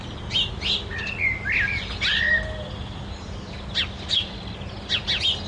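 Small songbirds calling: short sharp chirps and a few longer, downward-sliding notes, coming in three clusters with short gaps between.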